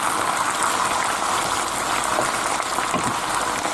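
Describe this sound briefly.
Mixed seafood (prawns, squid, hake, mussels and monkfish) sizzling in a hot frying pan while it is stirred with a wooden spoon, a steady frying hiss broken by occasional sharp pops and clicks.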